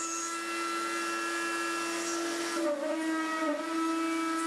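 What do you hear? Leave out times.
CNC router spindle driving an end mill through aluminium plate under coolant spray: a steady, high-pitched whine with a hiss.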